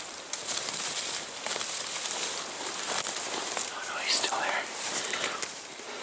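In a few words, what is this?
whispering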